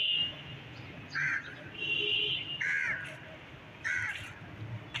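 Crows cawing: about three harsh calls roughly a second apart, with longer, higher calls at the start and around two seconds in. A short sharp click comes near the end.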